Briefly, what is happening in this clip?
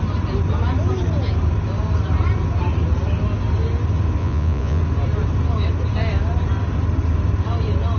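Boat engine running with a steady low drone as the boat cruises.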